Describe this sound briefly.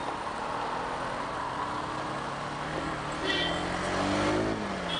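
Road and wind noise on a moving scooter rider's microphone amid traffic.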